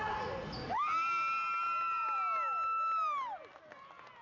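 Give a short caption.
Basketball game sounds in a gym: a ball bouncing on the hardwood with voices from the crowd and players.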